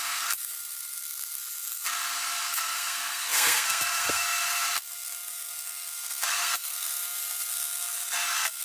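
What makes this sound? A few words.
MIG welder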